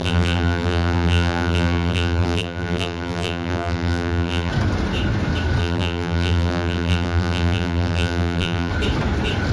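Small rotating kiddie tractor ride running: a loud steady rumble with a repeating clack, about two to three a second.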